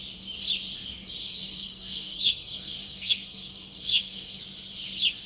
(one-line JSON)
{"title": "derb el horra, Fès, Morocco - Ryad Salama", "date": "2018-03-27 06:30:00", "description": "Oiseaux dans la cour du riad.", "latitude": "34.06", "longitude": "-4.98", "altitude": "353", "timezone": "Africa/Casablanca"}